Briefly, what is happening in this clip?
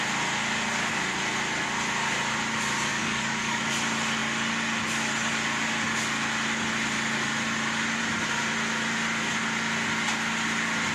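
Concrete mixer's small petrol engine running steadily at one constant speed.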